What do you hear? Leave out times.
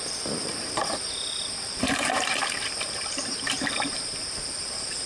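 Steady high-pitched insect chorus holding two unbroken high tones.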